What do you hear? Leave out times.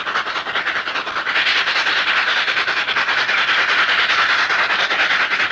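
Denver & Rio Grande Western narrow-gauge K-37 class 2-8-2 steam locomotive No. 493 working a freight train, starting faint and growing steadily louder as it approaches and passes close by.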